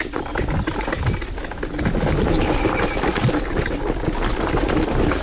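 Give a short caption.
MS Energy X10 electric scooter ridden down a rough forest dirt track: a steady rumble and rattling of tyres and frame over the ground.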